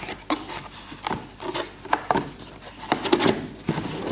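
A cardboard shoebox being handled, its lid closed and pressed down by hand. Irregular knocks and taps mix with hands rubbing and scraping on the cardboard, and a longer scrape near the end is the loudest.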